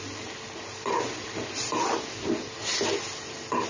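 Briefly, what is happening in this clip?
Metal spoon stirring and scraping tomato and green chilli chutney around a metal pan as it fries in oil with a steady sizzle.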